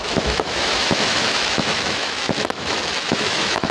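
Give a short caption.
Fireworks display.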